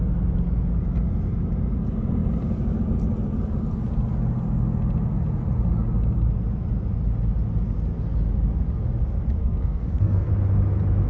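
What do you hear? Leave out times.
Engine and road noise heard inside a moving car's cabin: a steady low rumble, with the engine's hum changing pitch a few times.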